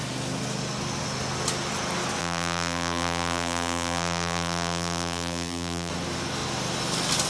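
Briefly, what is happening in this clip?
Riding lawn mower's engine running steadily under load as it cuts grass, its sound holding even throughout.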